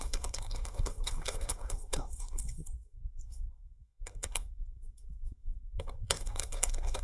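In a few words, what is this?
screwdriver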